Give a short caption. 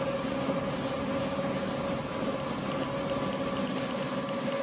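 Electric coconut milk press running steadily, a constant machine hum as grated coconut is fed through it.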